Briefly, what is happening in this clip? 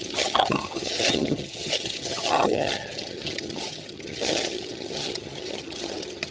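Mountain bike moving over a dirt trail strewn with dry leaves and twigs: continual crackling and snapping under the knobby tyres, with many sharp clicks and rattles from the bike.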